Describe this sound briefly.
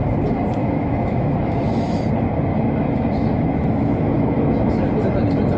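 Elizabeth line train (Class 345) running at speed, heard from inside the carriage: a steady rumble and rush of wheels on rail.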